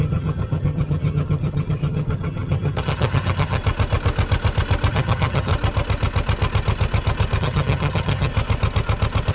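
Inboard engine of a small wooden fishing boat (kaiki) chugging with a quick, even beat. A little after two and a half seconds in, the sound grows brighter and fuller.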